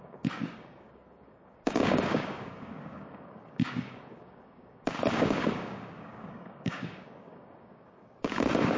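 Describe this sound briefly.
Celtic 'Bang Tidy' firework firing aerial shells that burst in the sky in a steady rhythm.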